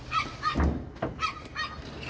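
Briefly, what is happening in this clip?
Two-by-four lumber being slid into a pickup bed: wooden knocks, scrapes and short squeaks, with several sharp thuds.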